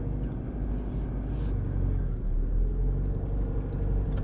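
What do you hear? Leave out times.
Four-wheel-drive vehicle driving over a soft sand track, heard from inside the cabin: a steady low engine and tyre rumble, with the engine pitch rising and falling and scattered clicks and knocks over the bumps.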